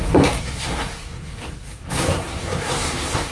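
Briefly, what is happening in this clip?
A shirt rustling as it is pulled on over the arms and shoulders, with several dull knocks and thumps from the handling.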